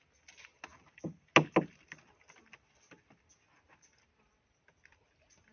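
A fish trap being handled: scattered light clicks and knocks, with a few louder thumps about a second in.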